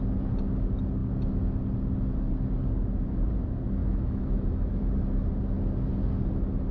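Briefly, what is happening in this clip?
Car cruising on a motorway: a steady low rumble of road and engine noise with a constant hum, unchanging throughout.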